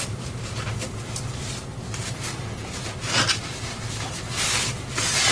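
A rag scrubbing and wiping gunk out of an oil passage in the top of a lathe's gearbox housing: scratchy rubbing strokes, the loudest about three seconds in and just before the end, over a steady low hum. The sound cuts off abruptly shortly before the end.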